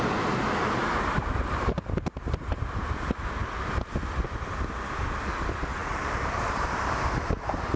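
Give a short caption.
Steady road and engine noise of a taxi driving at speed, heard from inside the cab.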